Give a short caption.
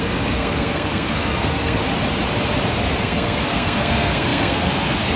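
Large waterfall in full flow pouring over wide stepped rock ledges: a loud, steady rush of falling water.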